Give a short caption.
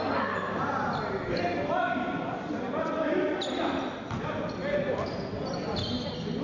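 Basketball game sounds in a large gym hall: a ball bouncing on the court amid players' and spectators' voices calling out, all with the hall's echo.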